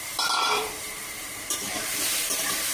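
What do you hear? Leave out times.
Cut potato and eggplant sizzling as they hit hot spiced oil in a metal kadai, stirred with a metal spatula that clicks and scrapes against the pan.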